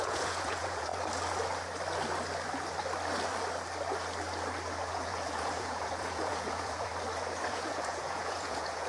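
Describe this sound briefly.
Shallow stream running over its bed.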